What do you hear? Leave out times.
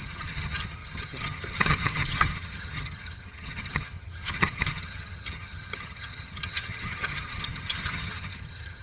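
Mountain bike descending a dirt forest trail at speed: tyres rolling over dirt and roots, and the bike clattering and rattling over bumps, with wind rumbling on the camera microphone.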